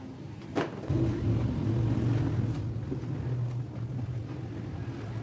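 A sharp click, then a motor starts and runs with a steady low hum, cutting off shortly before the end.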